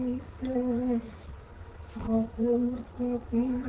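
A voice humming a slow tune in a run of steady, held notes, broken by a short pause about one and a half seconds in.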